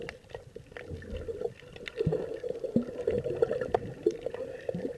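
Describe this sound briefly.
Muffled underwater sound heard through a submerged camera: a low, steady drone with water movement and many short scattered clicks.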